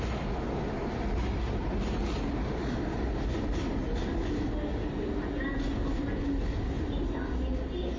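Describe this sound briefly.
MTR Island Line M-Train pulling into the station. Its rumble grows as it approaches.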